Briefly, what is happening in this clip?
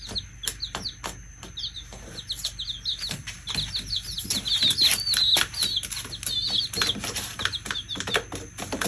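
A small flock of baby chicks peeping.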